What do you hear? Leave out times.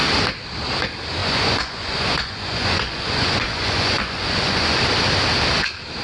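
Steady rush of running water from a rainforest creek or waterfall.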